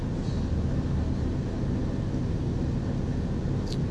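Steady low drone of screen-printing shop machinery running, with one short click about four seconds in.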